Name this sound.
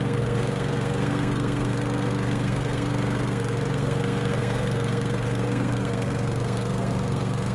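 lawn mower engine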